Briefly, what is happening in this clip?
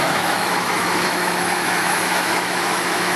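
Truck-mounted water-well drilling rig running with a steady, loud engine drone over a constant rushing hiss, as compressed air blows water and cuttings up out of the borehole: the drill has struck water.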